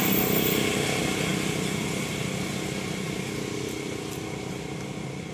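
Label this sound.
vehicle engine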